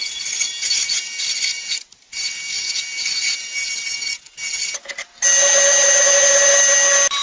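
Wood lathe turning a long pool cue, giving a high-pitched mechanical rattle with a few brief dropouts. About five seconds in it changes to a steady high whine.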